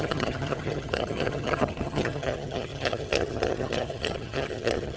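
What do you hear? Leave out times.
Mountain bike rolling fast down a rough dirt track: tyres crunching over loose dirt and stones and the bike rattling, with many sharp clicks, over a steady low rumble of wind buffeting the microphone.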